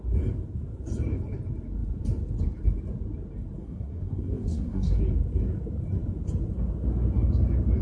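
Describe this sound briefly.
Road noise inside a moving Mercedes-Benz car on a highway: a steady low rumble of tyres and engine, with frequent small clicks and rattles from the cabin.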